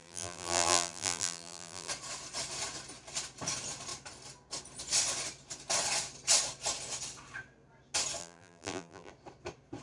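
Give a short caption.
Groceries being put away by hand: scattered knocks and clunks of items set down on shelves.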